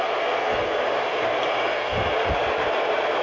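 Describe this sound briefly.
A handheld Revlon hair dryer running steadily, blowing an even rush of air.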